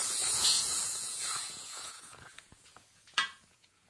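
Compressed air hissing out of a thermal expansion tank's air valve, dying away about two seconds in, then a single sharp click.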